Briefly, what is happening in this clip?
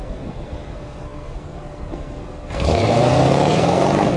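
Wind and road rumble from a moving car.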